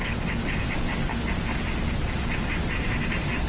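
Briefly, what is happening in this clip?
Small paintbrush dabbing and scrubbing acrylic paint onto hardboard, a quick, irregular scratchy ticking over a steady low hum.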